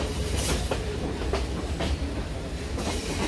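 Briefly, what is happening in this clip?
Passenger train running along the line, heard from on board: a steady low rumble with many clattering wheel clicks over the rail joints and points.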